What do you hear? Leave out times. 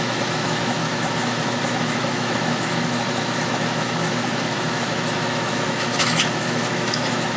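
12-inch Atlas/Craftsman metal lathe running steadily: an even motor-and-drive hum with several steady tones.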